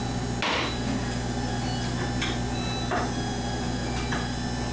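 A stainless steel cooking pot set down with a sharp clank on a glass-top electric stove about half a second in, followed by a few light clicks and knocks, over a steady low hum.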